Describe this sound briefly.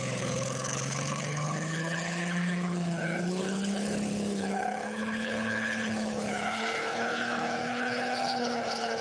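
An SUV's engine is held at high revs while its tyres squeal and skid through a drift.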